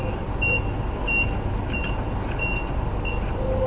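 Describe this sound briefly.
Steady outdoor vehicle rumble.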